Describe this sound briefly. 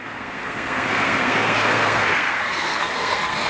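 Two Class 66 diesel locomotives.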